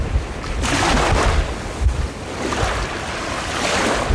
井垵里, Magong City - Small beach
Wave and tidal, Small beach
Zoom H6 + Rode NT4